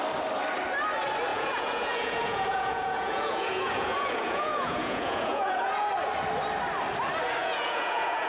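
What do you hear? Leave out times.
Indoor futsal play on a hard sports-hall floor: sneakers squeak repeatedly in short chirps, the ball thuds on kicks and bounces, and players call out to each other, all carrying in the large hall.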